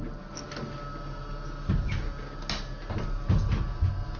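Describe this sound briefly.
Scattered knocks and clacks of cupboard doors being opened and shut in a small room, over a steady hum.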